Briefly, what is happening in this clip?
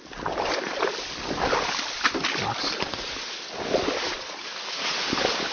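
A person wading through water among reeds and brush: uneven sloshing and rustling steps as the water gets deeper.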